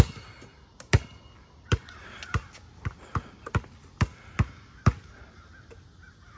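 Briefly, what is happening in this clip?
Basketball bouncing on a concrete slab, dribbled by a seated player.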